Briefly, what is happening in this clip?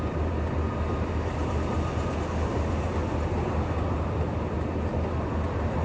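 Heavy vehicle engines idling together as a low, even drone.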